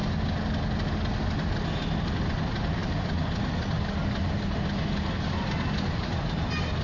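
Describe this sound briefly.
Diesel-electric locomotive running steadily as it hauls a passenger train slowly past, a low engine drone throughout.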